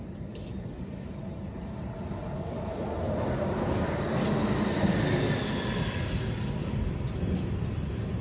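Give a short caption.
Road and traffic noise heard from inside a moving car on city streets.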